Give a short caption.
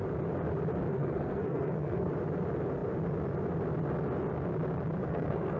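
Kilauea lava fountain erupting.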